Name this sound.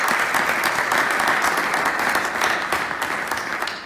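applause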